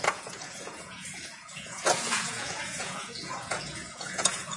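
Hands handling wires and a circuit board on a workbench: a few sharp clicks, with a rustling hiss about two seconds in.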